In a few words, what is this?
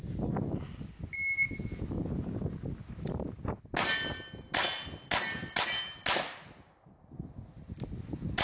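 gunfire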